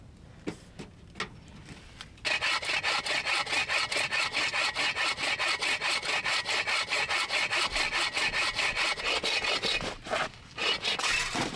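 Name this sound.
saw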